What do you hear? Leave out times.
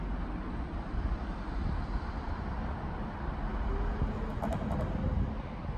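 Bernmobil Be 4/8 articulated tram approaching and rounding a track curve, its running noise rising over steady street-traffic and wind rumble.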